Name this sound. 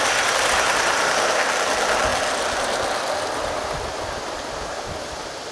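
model train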